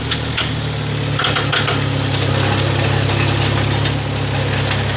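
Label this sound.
dumper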